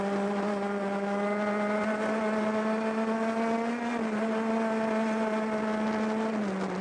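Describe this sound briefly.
Club100 two-stroke kart engine at race pace, heard onboard.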